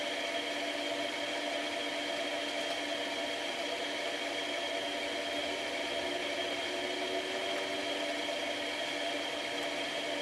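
A steady, unchanging hum and whir made of a few constant tones over a faint hiss, with no pen strokes standing out.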